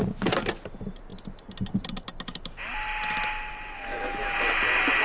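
A quick run of clicks, like switches and dials on a two-way radio being worked, then a steady hiss of radio static comes up about two and a half seconds in, with a steady tone over it.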